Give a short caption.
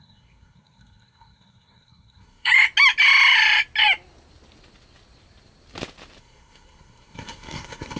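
Red junglefowl roosters crowing.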